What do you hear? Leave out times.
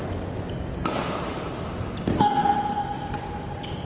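Badminton rally.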